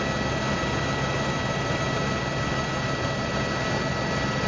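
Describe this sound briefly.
Helicopter in steady flight, heard from on board: a constant loud rotor and engine drone with a steady high whine above it.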